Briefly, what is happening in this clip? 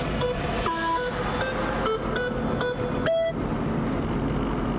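A car driving in traffic, heard from inside the cabin: a steady engine and road drone.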